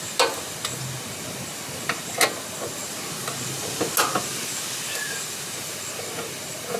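Three sharp metallic clicks about two seconds apart, with a few fainter ticks between them: bolts and a nut driver knocking against the steel recoil-starter shroud of a Honda GX390 engine as the shroud bolts are started by hand.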